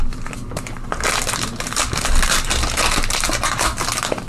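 A Tim Hortons hockey card pack's wrapper crinkling as it is picked up and torn open by hand, a dense run of fast crackles starting about a second in.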